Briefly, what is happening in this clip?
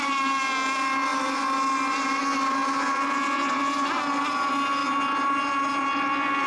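Radio-controlled racing boats running flat out on the race course: a steady high-pitched whine, with several pitches sounding at once.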